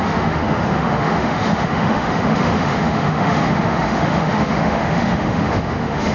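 Canadian Pacific Expressway piggyback train rolling past, its flatcars loaded with highway trailers. The wheels make a steady rumble on the rails, with a clack every second or so.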